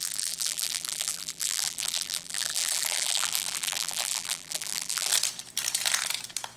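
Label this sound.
food wrapper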